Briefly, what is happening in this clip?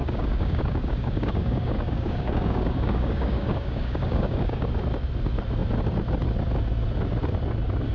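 Wind rushing over the microphone of a moving motorcycle, with the engine faintly heard underneath; its pitch rises and falls a couple of times with the throttle.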